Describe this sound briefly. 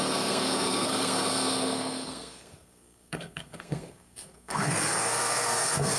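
Jigsaw cutting the sink opening in a countertop.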